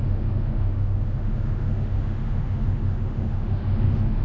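Boat motor running under way, heard from inside the enclosed cabin: a steady low drone.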